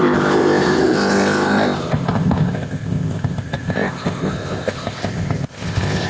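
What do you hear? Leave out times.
Trials motorcycle engine revving on and off as the bike is ridden up a steep dirt slope.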